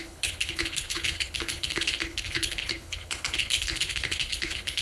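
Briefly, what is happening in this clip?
Continuous fast typing on a Hiney TKL One mechanical keyboard with an aluminium plate, lubed Cherry MX Black linear switches and GMK keycaps: a dense run of keystrokes.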